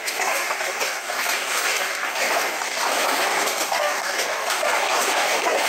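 Shallow lagoon water gently lapping and trickling under a wooden overwater dock: a faint, even wash with small irregular splashes.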